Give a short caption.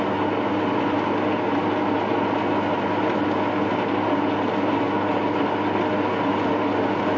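Metal lathe running in reverse on its variable frequency drive, a four-jaw chuck spinning while a boring bar cuts a potato dry: a steady, even machine hum and whine from the spindle drive.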